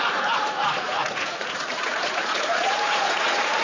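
Studio audience applauding steadily, with laughter and voices over the clapping.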